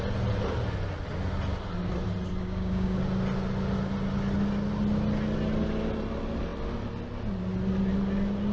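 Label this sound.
motorcycle engine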